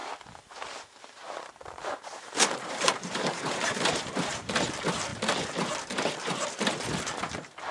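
Boots crunching and squeaking on hard-packed frozen snow, with clothing rustling, as dense irregular crackling that grows louder about two and a half seconds in.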